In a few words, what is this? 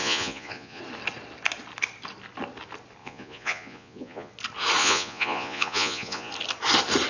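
person eating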